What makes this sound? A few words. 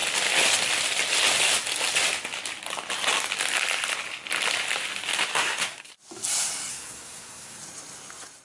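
plastic packaging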